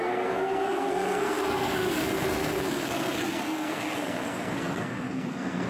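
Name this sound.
race car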